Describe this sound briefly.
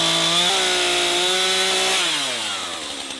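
Stihl two-stroke chainsaw bucking logs, with sawdust flying.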